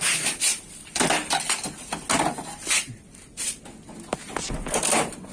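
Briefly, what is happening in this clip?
Plastic front door and inner drawer of a Canon imageRUNNER copier being unlatched, opened and pulled out. An irregular run of clicks and knocks with plastic scraping between them.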